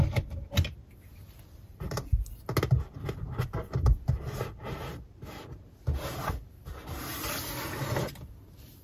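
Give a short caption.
Rustling and scratching of wool yarn and a metal Tunisian crochet hook being worked by hand.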